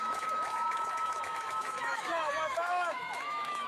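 Spectators and players cheering and shouting after a defensive out, many voices overlapping. One voice holds a long high call for about the first two seconds.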